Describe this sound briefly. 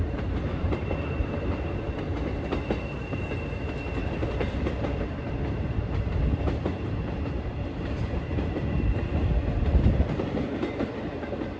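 Empty spine flatcars of a freight train rolling past, steel wheels running over the rails in a continuous clattering rumble.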